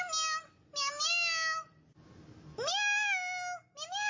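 A child imitating a cat: three drawn-out meows, each rising at the start and then held for most of a second.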